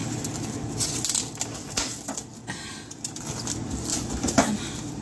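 Plastic cling wrap crinkling and rustling as it is pulled off the roll and stretched over a cooking pot, with scattered small clicks and taps.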